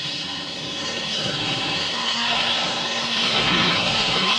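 Circular saw running and cutting through timber: a steady whine with a hiss, growing slightly louder partway through the cut.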